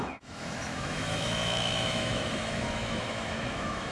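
Street-side vehicle noise of a Tosaden streetcar and traffic running past, with a faint steady whine. The sound drops out briefly about half a second in.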